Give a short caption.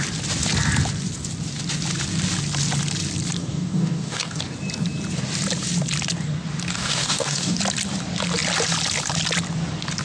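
Hands sloshing and squeezing waterlogged sand-cement chunks in a basin of muddy water, with irregular splashes and trickling drips. The cement is soaked wet, so it slops rather than crunches. A steady low hum runs underneath.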